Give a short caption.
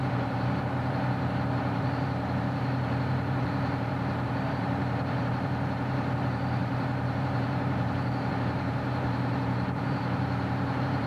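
Fire engine running steadily at the fireground, a constant low engine drone while its hose lines are flowing.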